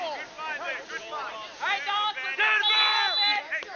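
Crowd of sideline spectators talking and calling out over one another, with a steady high held tone for about half a second around three seconds in.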